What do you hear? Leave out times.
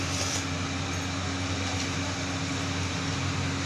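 Steady hum inside a passenger lift car, its ventilation fan and machinery running.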